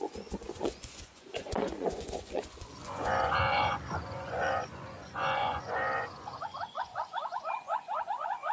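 African buffalo lowing: three wavering, moo-like calls in the middle, the second one short, after a few sharp clicks. Near the end a fast series of short rising chirps, several a second, takes over.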